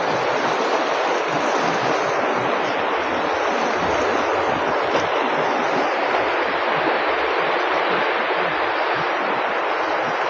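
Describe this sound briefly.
Flowing stream water rushing steadily, an even hiss with no breaks.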